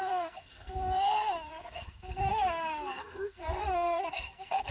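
A young child crying, a run of high-pitched, wavering wails, each a second or less long, with a short sharp knock near the end.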